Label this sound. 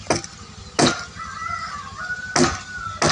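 hatchet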